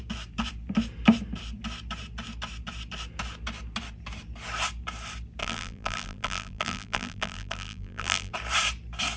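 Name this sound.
paint mixing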